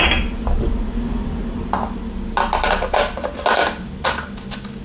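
Small clicks and taps of camera gear being handled: plastic lens caps set down on a wooden table and a Metabones speed booster being fitted to a Panasonic GH4 camera body. There is a single click at the start, another about two seconds in, and a quick run of clicks in the second half.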